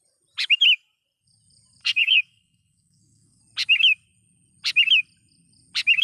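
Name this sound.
bulbul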